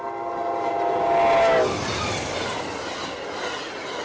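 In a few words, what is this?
train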